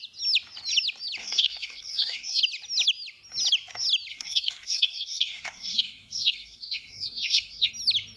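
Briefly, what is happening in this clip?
Several young chicks peeping nonstop as they feed: a rapid stream of short, high cheeps, each one falling in pitch.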